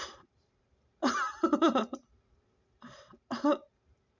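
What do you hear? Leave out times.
Short bursts of a person's voice, several in a row separated by silent gaps.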